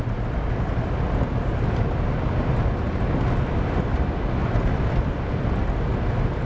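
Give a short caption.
Steady engine and tyre noise heard from inside the cabin of a Daihatsu Copen driving at a constant pace through a road tunnel, a deep even rumble that holds level throughout.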